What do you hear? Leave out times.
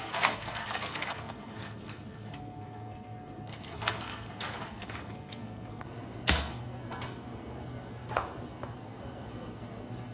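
Irregular rustling and knocking as salt-cured swordfish loins are handled and rubbed in a steel pan of water.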